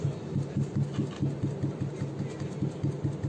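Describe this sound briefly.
Sponge dauber pounced again and again on a mirror-effect painted surface.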